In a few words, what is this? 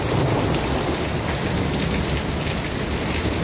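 wind and rain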